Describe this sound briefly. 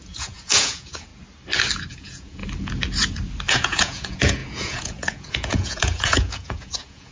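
Plastic lids being pressed and snapped onto small clear plastic slime containers, with the tubs handled on a tabletop: a run of irregular sharp clicks and taps.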